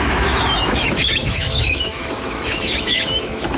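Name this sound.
bird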